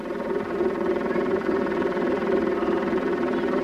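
A steady drone with many evenly stacked overtones, fading in at the start and then holding level.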